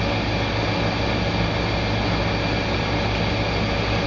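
Steady mechanical hum of running shop machinery, a constant low drone with a faint high whine over it and no distinct clicks or knocks.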